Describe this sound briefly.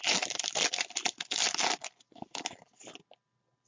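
Foil wrappers of trading card packs being crinkled and torn open by hand, in three bouts of rustling and tearing with short crackles between them.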